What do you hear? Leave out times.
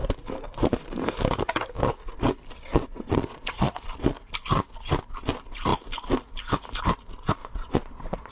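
Thin shards of balloon ice being bitten and chewed.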